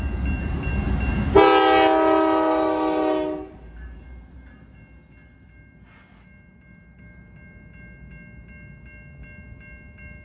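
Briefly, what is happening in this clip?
Diesel locomotive air horn blowing five chord blasts in a grade-crossing sequence.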